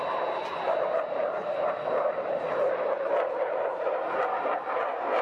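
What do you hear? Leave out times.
MiG-29 fighter's twin RD-33 turbofan jet engines running loud and steady during a display flight, a continuous rush with irregular sharp crackles.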